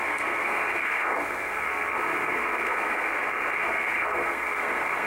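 Icom IC-R8500 communications receiver in upper sideband, giving a steady shortwave hiss as the dial is tuned across the 24 MHz band. A few faint whistles sweep up and down in pitch as it passes weak signals.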